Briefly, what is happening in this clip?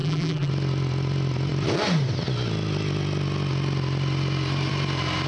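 Stock BMW S 1000 XR's inline-four engine idling steadily through its standard exhaust.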